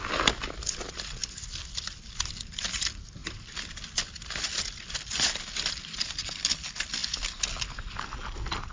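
Dry leaf litter and brittle stems crackling and rustling under a hand picking young wild pak wan (Melientha suavis) shoots, with irregular crisp snaps and clicks.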